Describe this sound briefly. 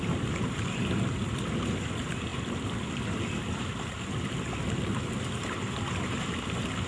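Wind buffeting the microphone: a steady low rumble with no clear rhythm.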